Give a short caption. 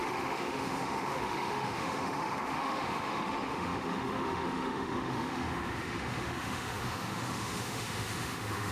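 Intercity coach bus passing close on a wet road: engine running with loud, steady road and tyre noise.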